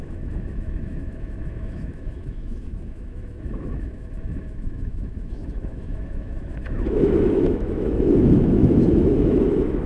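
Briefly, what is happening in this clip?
Wind buffeting an action camera's microphone in flight under a tandem paraglider.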